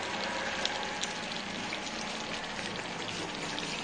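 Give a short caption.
Chicken curry sizzling steadily in a kadai on the stove.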